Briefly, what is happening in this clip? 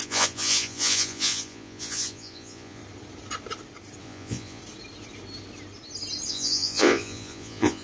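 Wooden rolling pin rolling out dough on a bamboo cutting board, with about a dozen scattered sharp knocks of wood on wood.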